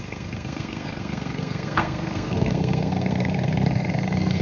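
A small engine running steadily with a low hum, growing louder about two and a half seconds in.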